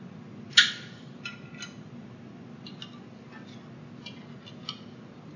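A hex key working the 5 mm hex bolts on a ply separator's blade, metal on metal: one sharp clack about half a second in, then a few lighter ticks and clinks, over a faint steady hum.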